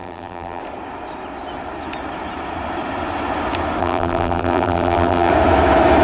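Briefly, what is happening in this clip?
Frecciabianca electric passenger train passing over a railway viaduct.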